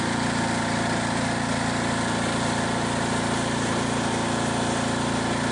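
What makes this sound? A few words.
pressure washer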